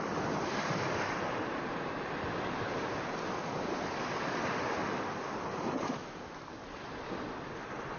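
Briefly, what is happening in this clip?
Small Gulf of Mexico waves breaking and washing up a sandy beach.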